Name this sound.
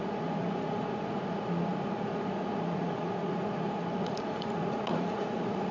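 workbench equipment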